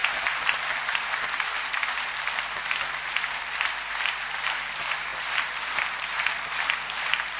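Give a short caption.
Audience applauding.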